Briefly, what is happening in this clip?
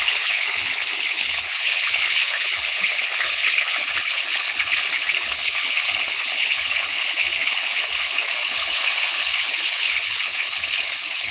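Hot oil sizzling in a pan while curry leaves and green chillies are stirred through it with a steel ladle, with a few sharp clicks and knocks.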